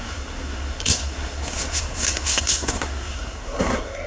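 Spring-loaded desoldering pump (solder sucker) snapping sharply about a second in as it fires, sucking molten solder out of a relay's pin holes on a circuit board, followed by several more sharp clicks and a knock as the tools are handled.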